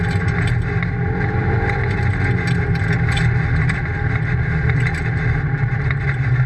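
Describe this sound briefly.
Polaris RZR side-by-side's engine running at a steady cruise, heard from inside the open cab, with road noise from the gravel under the tyres.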